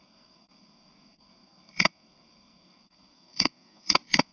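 Computer mouse clicking: five sharp clicks, one about two seconds in and four in quick succession near the end, with dead silence between them.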